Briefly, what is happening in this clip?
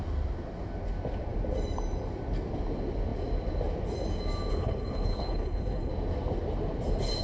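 GWR Intercity Express Train pulling out of the station past the platform.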